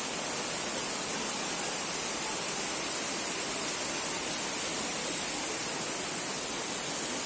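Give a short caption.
Steady rush of water from a mountain waterfall, an even unbroken sound with no pauses.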